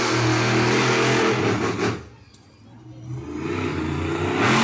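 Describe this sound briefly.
Monster truck engine revving hard in repeated bursts, pitch climbing and falling as the throttle opens and closes, with short lulls between.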